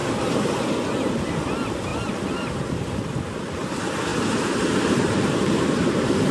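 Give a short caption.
Pacific Ocean surf breaking against rocks and the pilings of a wooden pier: a continuous rushing wash that swells and eases with each wave.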